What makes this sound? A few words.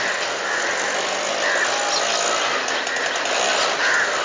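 train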